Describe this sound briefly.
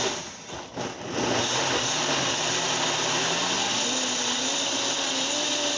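Princess House Vida Sana countertop blender running at high speed, grinding toasted whole chiles, seeds included, with a little water into a thick paste.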